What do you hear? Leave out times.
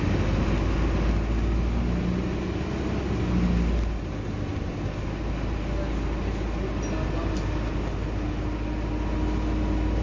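Inside an Optare Versa single-deck bus on the move: a steady low engine drone with road noise.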